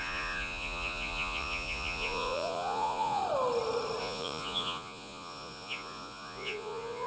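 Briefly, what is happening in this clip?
Night bush ambience: insects chirring steadily, with regular pulsed insect calls above them and a short trill.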